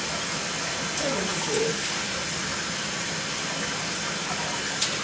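Sink tap running steadily, with water splashing as a newborn baby's hair is rinsed.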